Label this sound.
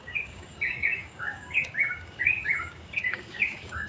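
bird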